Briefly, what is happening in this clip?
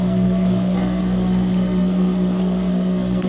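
Industrial single-needle lockstitch sewing machine (Juki DDL type) sewing a denim seam closed in stretches. Its motor hums steadily between runs.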